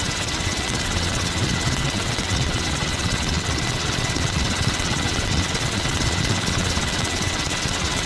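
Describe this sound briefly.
Steady helicopter rotor and engine noise with a faint high whine over it, as heard from an aircraft filming from the air.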